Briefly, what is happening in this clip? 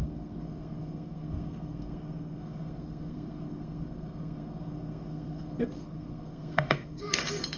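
Scattered small clicks, taps and clinks of metal salt and pepper shakers and a measuring spoon being handled over a mixing bowl.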